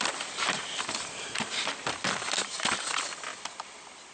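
A run of short, sharp clicks and knocks, about eight over three seconds, then quieter: handling and movement noise as someone leans into the car at the open door.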